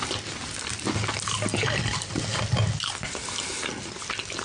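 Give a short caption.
Steak sizzling steadily on a hot stone grill plate, heard close up as a continuous hiss. Scattered clicks, crackles and a few deeper knocks come from handling and eating close to the microphone.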